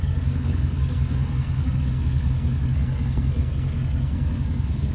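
1982 Chevrolet C10 pickup's engine idling steadily, a deep even low rumble.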